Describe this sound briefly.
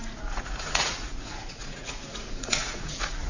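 A pencil poking holes in moist potting soil in cardboard egg-carton seed cells: a series of short taps and scrapes, about a dozen, irregularly spaced.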